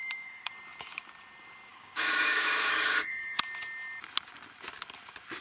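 A telephone rings once, for about a second, about two seconds in, with faint clicks and taps around it.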